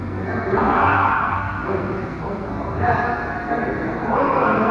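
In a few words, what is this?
badminton racket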